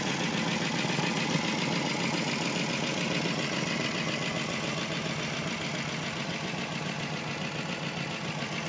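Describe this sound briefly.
1955 Ford Crown Victoria's engine idling steadily, heard from under the car beside the exhaust pipes.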